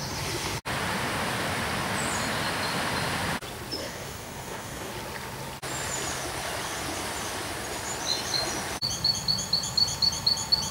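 Woodland ambience of a faint steady rustle with a few short high bird chirps; past the middle a small songbird sings a run of quick repeated two-pitched notes, about four a second, for a few seconds.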